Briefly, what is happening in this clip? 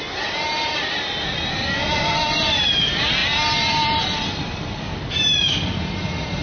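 Birds calling outdoors: repeated short arching whistled calls, joined by quick high chirps and a few rapid falling chirp series.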